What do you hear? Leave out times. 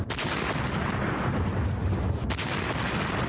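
Artillery barrage: heavy guns firing in a dense, continuous din of booms and blasts.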